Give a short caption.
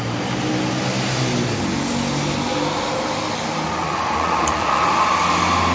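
An engine running and being revved.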